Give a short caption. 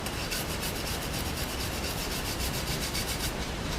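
A nearly dry paintbrush scrubbed quickly back and forth over a model wagon body, dry brushing enamel paint for weathering. Faint, rapid scratchy strokes come in several runs.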